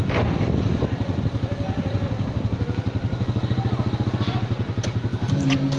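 Motor scooter engine running close by, idling with a quick, even throb. Near the end a steadier, deeper engine drone comes in, with a few light clicks.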